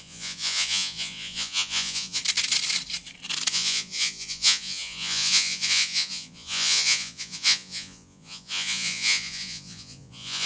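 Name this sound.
baking soda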